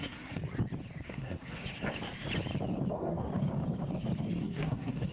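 Two radio-controlled monster trucks racing side by side across a dirt track, their motors and tyres running steadily.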